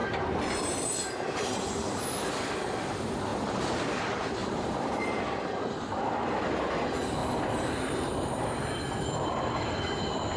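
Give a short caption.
Double-stack container train of well cars rolling past at speed: a steady rumble of steel wheels on rail with clicking over the rail joints and stretches of high-pitched wheel squeal.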